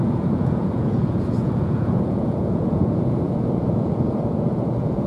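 Car driving at highway speed, heard inside the cabin: a steady rumble of tyre, engine and wind noise.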